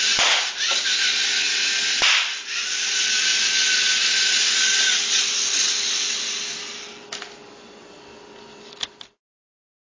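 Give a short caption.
LEGO Mindstorms NXT servo motors whirring steadily as the small robot drives over the floor.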